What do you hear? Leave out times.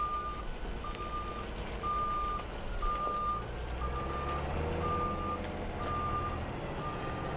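Heavy diesel construction machinery working.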